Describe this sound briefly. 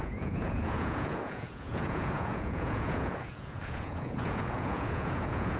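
Skis carving down a groomed piste: a loud rushing of wind on the action camera's microphone mixed with the edges scraping over packed snow.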